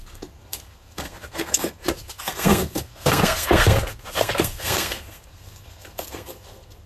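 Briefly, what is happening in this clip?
Cardboard boxes being handled and moved about on a bench: scraping and rustling of cardboard, with scattered dull thumps as they are slid and set down.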